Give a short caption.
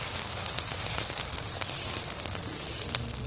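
Egg omelette batter sizzling as it fries in oil on a flat tawa griddle: a steady frying hiss with small crackles.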